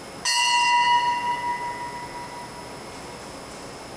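Altar bell struck once about half a second in, a bright ring that fades away over about two seconds; it marks the elevation of the consecrated host at Mass.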